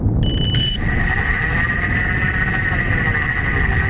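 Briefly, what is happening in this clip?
Slow Stick model plane's electric motor and propeller running under power.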